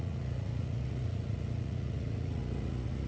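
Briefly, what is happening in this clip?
Motorboat engine running steadily at cruising speed.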